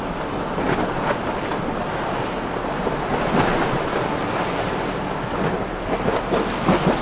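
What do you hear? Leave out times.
Water rushing and splashing in boat wakes along a passing boat's hull, with wind buffeting the microphone.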